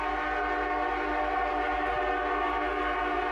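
Air horn of an approaching CN SD70M diesel locomotive sounding one long, steady multi-note chord.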